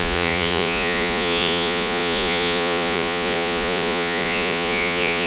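Steady hum of a honeybee colony swarming over an opened hive, with a few faint high chirps above it.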